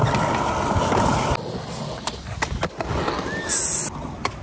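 Skateboard wheels rolling over concrete, with sharp wooden clacks of boards popping and landing several times.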